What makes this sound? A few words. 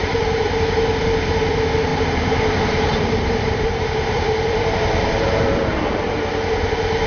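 UTV engine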